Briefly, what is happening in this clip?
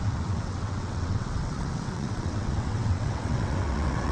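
Street traffic.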